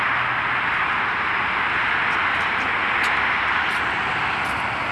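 Steady rush of highway traffic: many cars and trucks passing on a multi-lane interstate, giving an even tyre hiss with a faint low hum underneath.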